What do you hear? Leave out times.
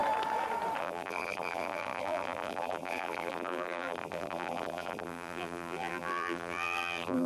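Many voices shouting and cheering at once on the sideline during a long run that ends in a touchdown.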